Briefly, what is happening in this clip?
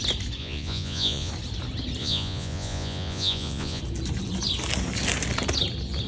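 A songbird calling.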